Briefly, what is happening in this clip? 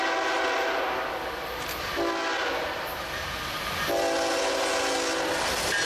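Diesel freight locomotive's air horn sounding the grade-crossing pattern, long, long, short, long, as the train approaches the crossing, over the low rumble of the train.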